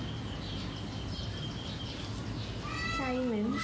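Domestic cat giving one drawn-out meow about three seconds in, its pitch falling toward the end.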